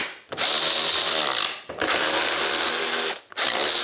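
Power drill with a socket running steel mounting bolts down into a motorcycle luggage-rack plate, in repeated trigger bursts of about a second each with short pauses between. The bolts have just been coated with thread-locker.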